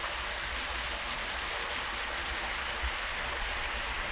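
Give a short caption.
Steady rush of running water.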